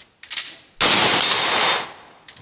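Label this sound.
shotgun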